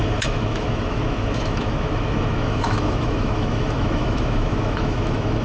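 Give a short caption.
Steady low rumble of an idling diesel semi-truck engine.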